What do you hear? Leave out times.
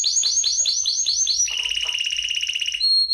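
Spanish Timbrado canaries singing: long high metallic trills and rolls of rapid repeated notes that shift in pitch from phrase to phrase.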